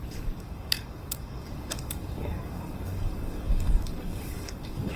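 A few light, separate clicks and soft rustles of a pen and paper being handled on a car's bonnet while a document is signed.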